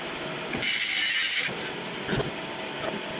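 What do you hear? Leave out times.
Metalwork on a steel truck bed.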